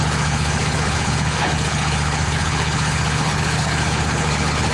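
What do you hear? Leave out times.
Wood-Mizer LT15 portable sawmill's engine idling steadily with the blade not cutting.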